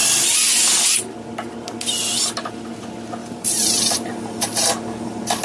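Cordless drill boring pilot holes into a dense manzanita branch, the bit cutting the wood. It runs in bursts: a long, loud one of about a second and a half at the start, then several shorter ones.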